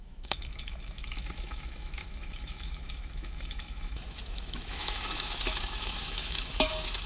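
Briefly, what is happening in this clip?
Oil sizzling in a steel pot as sliced onions and green chillies fry, stirred with a perforated metal skimmer.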